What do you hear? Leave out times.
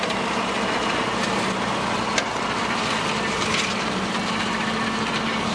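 LS MT240E compact tractor's diesel engine running steadily under load, with its 5-foot rotary cutter (brush hog) spinning through tall grass.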